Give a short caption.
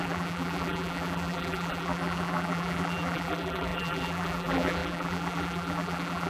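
Diesel engine of an Escorts Digmax backhoe loader running steadily while it works its arm against a house's concrete balcony and wall.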